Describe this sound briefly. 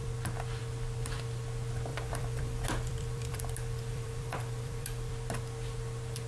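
Light, scattered clicks and taps of a plastic spudging tool against the opened iPhone 4S's internal parts as the antenna connector is pried loose, about a dozen in all.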